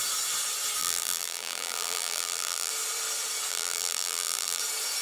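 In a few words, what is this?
circular saw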